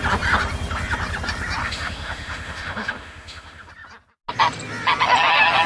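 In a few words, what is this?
goose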